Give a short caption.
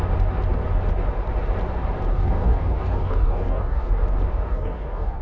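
Jeep Wrangler Unlimited driving steadily on a paved road.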